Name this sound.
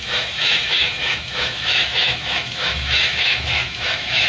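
model train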